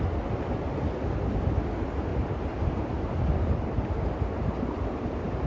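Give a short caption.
The Virgin River rushing over rocks and cobbles in a narrow slot canyon, a steady flowing-water noise, with some low wind rumble on the microphone coming and going.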